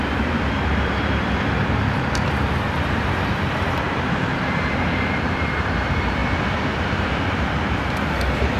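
Steady low rumble of city background noise, with faint sharp ticks about one and a half seconds in and again near the end.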